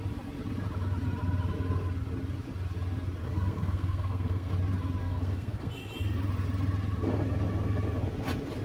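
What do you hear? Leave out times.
Busy street traffic, mostly motorbikes, heard while riding along in it.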